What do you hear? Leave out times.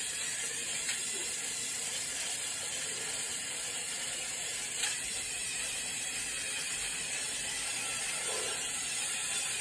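Microwave oven running with tinfoil inside sparking and burning, heard through computer speakers: a steady hiss with a few sharp pops.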